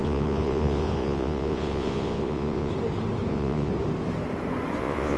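Diesel engine of a Volvo B58 city bus pulling away up a curve, a steady low rumble mixed with road noise.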